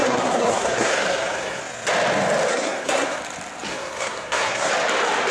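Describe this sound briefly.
Skateboard wheels rolling on a smooth concrete floor: a steady rushing rumble.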